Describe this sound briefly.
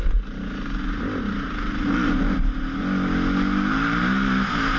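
KTM EXC 350 four-stroke single-cylinder dirt bike engine under hard riding, revs rising and falling repeatedly as the rider works the throttle and gears.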